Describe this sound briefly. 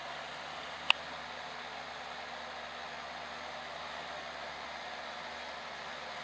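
John Deere 6320 tractor's four-cylinder diesel engine running steadily under load as it pulls a four-furrow plough.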